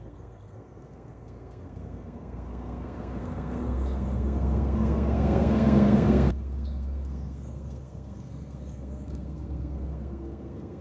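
A motor vehicle's engine and rumble growing steadily louder for about six seconds, then cutting off suddenly about six and a half seconds in, leaving a quieter steady background. There is also a faint high steady tone and a few small chirps.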